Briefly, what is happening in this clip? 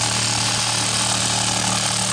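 Parkside cordless jigsaw cutting through OSB board, the motor and reciprocating blade giving a loud, steady buzz.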